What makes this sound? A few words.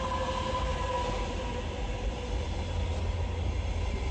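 train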